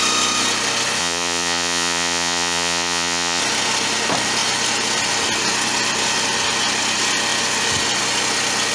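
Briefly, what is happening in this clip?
Small engine of a homemade hydraulic backhoe running steadily, driving the hydraulics as the boom and bucket move.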